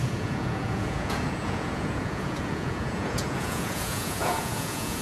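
Steady machinery noise from an automatic hot-forging line, with a robot arm loading a press, and a few faint clicks. It cuts off suddenly near the end.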